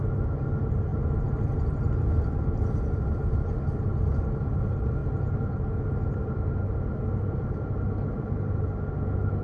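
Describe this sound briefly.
City bus driving along, heard from inside the cabin.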